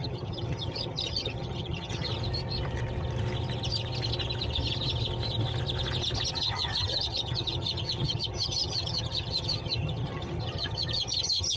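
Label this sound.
chicks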